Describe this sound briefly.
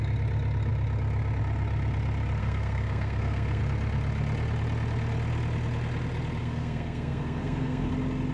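Diesel engine of an L&T Case backhoe loader running steadily under work, its speed stepping up and down several times.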